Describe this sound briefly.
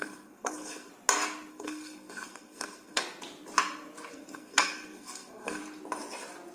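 A metal spoon stirring whole spices (cumin seeds, peppercorns, cloves, cardamom pods, cinnamon sticks, nutmeg) in a dry metal pan as they are dry-roasted.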